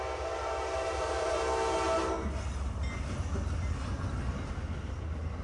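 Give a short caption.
Amtrak GE P42DC diesel locomotive's air horn sounding the close of a grade-crossing signal: a long blast, a short one and a long one.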